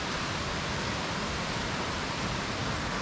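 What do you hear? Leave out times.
Mountain stream rushing steadily: an even, unbroken hiss of flowing water.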